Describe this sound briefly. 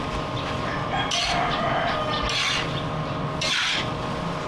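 Metal spatula stirring and scraping chopped pig and cow innards in a large aluminium wok.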